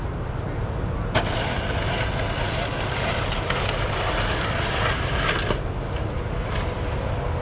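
Plastic snow shovel scraping snow along a concrete sidewalk, starting sharply about a second in and stopping about five and a half seconds in, with a few shorter scrapes later, over a steady low rumble.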